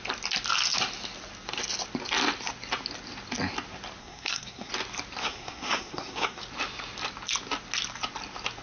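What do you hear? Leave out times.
Close-up eating of extra crispy fried chicken: biting through the fried crust and chewing, with irregular crunches and wet mouth clicks throughout, loudest at the first bite.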